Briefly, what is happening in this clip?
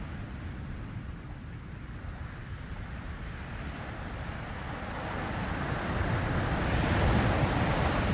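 Ocean surf: waves rolling in and washing back out.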